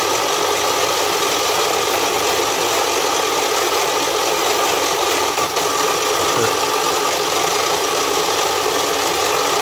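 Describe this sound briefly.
Small bench metal lathe running steadily while a needle file is held against the small spinning workpiece.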